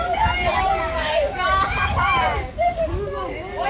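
Several children talking and calling out over one another at once, their voices high and overlapping, loudest in the middle.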